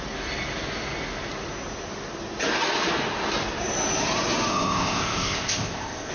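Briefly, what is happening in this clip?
Short bursts of compressed-air hiss, about nine spread through the stretch, as the pneumatic grippers and valves of a robot-loaded CNC lathe cell actuate, over a steady machine hum with a faint constant tone.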